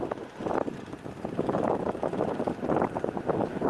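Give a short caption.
Tractor engine running as it pulls a heavily loaded sugarcane trolley.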